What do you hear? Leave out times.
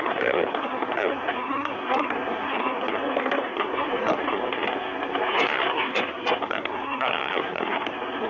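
Continuous crackling static with many scattered sharp clicks over a steady low hum, from a police dashcam's wireless microphone audio channel.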